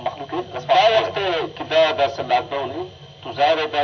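Speech only: a person talking steadily, with brief pauses between phrases.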